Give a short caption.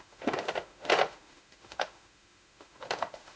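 Hands unboxing a ThinkFun Circuit Maze game: scattered hard taps and clicks of the box and its contents being handled.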